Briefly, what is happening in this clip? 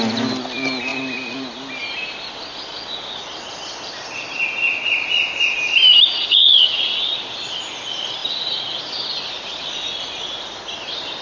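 Several woodland songbirds singing and chirping at once, with varied high trills and short phrases, loudest in a few bursts.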